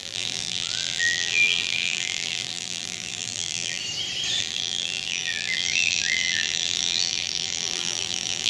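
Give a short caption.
Several songbirds singing at once.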